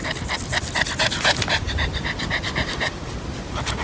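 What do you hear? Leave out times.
Labrador Retriever puppy panting quickly in several faint bouts.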